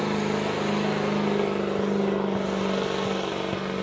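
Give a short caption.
Car engine held at steady high revs during a burnout, over the rushing noise of the spinning tyres.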